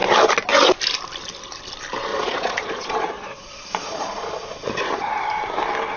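A metal spoon scrapes thick banana puree around an aluminium pan in a few quick strokes. Then, about one and a half seconds in, coconut milk is poured in with a steady watery pour and stirred through the liquid.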